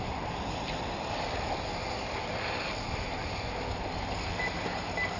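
Steady rushing outdoor noise, wind on the microphone, over the faint running of electric 1/8-scale RC buggies on the track, with one sharp click about five seconds in.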